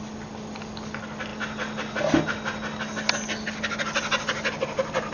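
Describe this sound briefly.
Dog panting fast.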